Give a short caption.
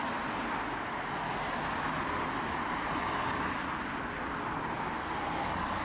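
Police car sirens on two response cars: fast warbling yelps laid over each other (a double phaser).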